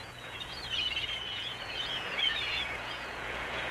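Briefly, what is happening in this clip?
Birds chirping in short scattered calls over a steady wash of outdoor background noise, with a low steady hum underneath.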